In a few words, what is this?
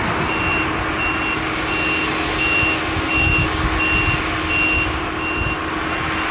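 reversing alarm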